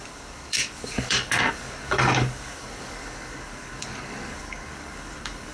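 Sharp metallic clicks and a short scraping rattle as the thin steel casing of a microwave turntable's synchronous motor is pried at with a screwdriver: three clicks in the first two seconds, a scrape a little after two seconds, then two faint ticks.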